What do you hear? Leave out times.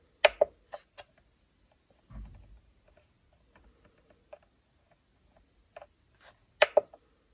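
Keys being pressed on the SMC4-4-16A16B CNC motion controller's keypad, each a sharp click.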